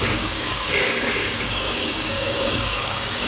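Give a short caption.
Electric hand mixer running steadily, its beaters whisking eggs and sugar in a plastic bowl, with the grainy swish of sugar not yet dissolved.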